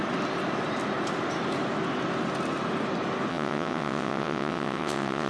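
Electric trains in a station: a steady hum and rumble as a multiple unit creeps in along the platform beside a standing unit.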